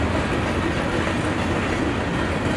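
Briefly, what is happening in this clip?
Freight train of flatcars loaded with trash containers rolling past: a steady rumble of wheels on rail with clickety-clack over the rail joints.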